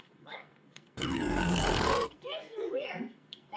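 A loud, drawn-out human burp lasting a little over a second, starting about a second in, followed by a brief voice.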